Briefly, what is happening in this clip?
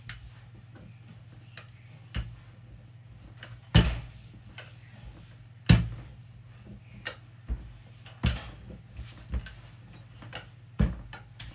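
Rolling pin knocking and thudding on a worktop as dough is rolled out: about ten irregular knocks, a few of them louder, with a steady low hum underneath.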